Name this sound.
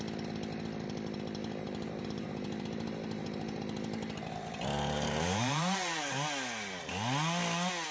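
chainsaw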